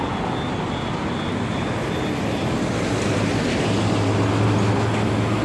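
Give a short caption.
Steady city street traffic: engines and tyres of passing cars, vans and buses.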